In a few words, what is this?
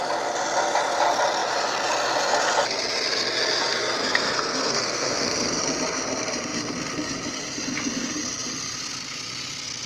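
toy train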